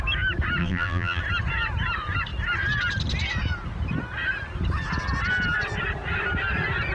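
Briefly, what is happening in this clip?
A flock of birds calling, many overlapping calls in two long bouts with a thinner lull between them, over a steady low rumble.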